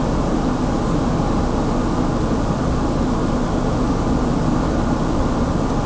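Steady low hum and rushing background noise that holds at one level throughout, with no distinct events.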